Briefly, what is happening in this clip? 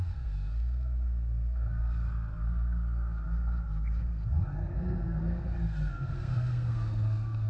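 Jet ski engine running at speed, its pitch rising and falling repeatedly as the throttle and load change, over the rush of water spray.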